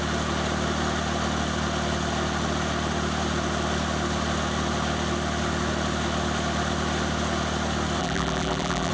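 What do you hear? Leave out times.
Mobile lighting tower's generator engine running steadily.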